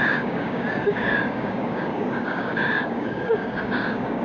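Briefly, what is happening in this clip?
Steady running noise of a train heard from inside the carriage, with scattered brief higher squeaks and two sharp clicks.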